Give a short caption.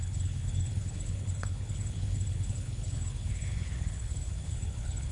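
Baitcasting reel's spool whirring out on a cast.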